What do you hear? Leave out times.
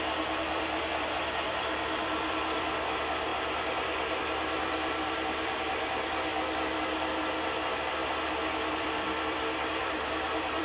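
Chinese mini lathe running steadily with its newly fitted, upgraded motor turning the spindle and chuck at constant speed: a steady hum with a thin high whine, the drill not yet cutting.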